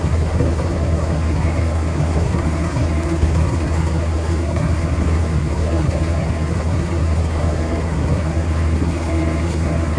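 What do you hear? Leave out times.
Inside an Intercity Express Train passenger coach at speed: a steady low rumble of wheels on rail and running gear, with a faint steady hum over it.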